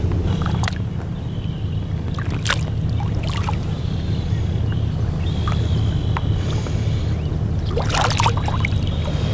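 Lake water splashing and sloshing as a large largemouth bass is held in the water at a boat's side, over a steady low hum, with a few light knocks. The loudest splash comes about eight seconds in.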